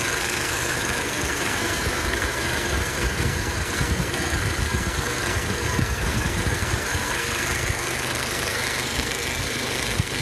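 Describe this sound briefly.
Audi 1.8T turbocharged four-cylinder engine idling steadily, heard up close in the open engine bay, with a fast light clicking that the owner puts down to the EVAP valve working.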